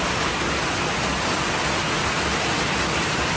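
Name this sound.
rain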